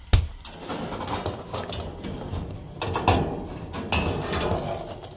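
Two sharp clicks, then uneven clattering and scraping of sheet metal on a gas wall furnace as it is handled, fading just before the end.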